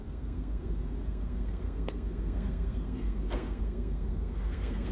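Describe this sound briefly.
Wind buffeting the microphone outdoors in a snowfall: a loud, unsteady low rumble.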